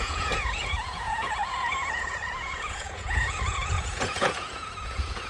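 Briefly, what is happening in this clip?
Electric motor of a Carson Mega Duster RC monster truck whining as it drives over sand, the pitch wavering up and down with the throttle, over a low rumble of wind on the microphone and a few short knocks.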